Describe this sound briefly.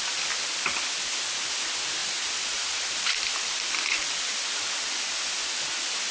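Steady high hiss throughout, with a few short clicks and taps.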